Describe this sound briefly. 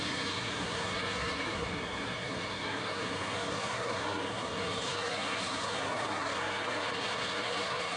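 J.I. Case 2594 tractor's turbocharged six-cylinder diesel engine running steadily under load while pulling a corn planter, a constant drone that grows steadily louder as the tractor approaches.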